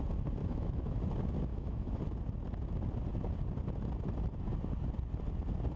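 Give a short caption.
Motorcycle riding steadily at road speed, its engine under a loud, even rush of wind and road noise on the bike-mounted microphone.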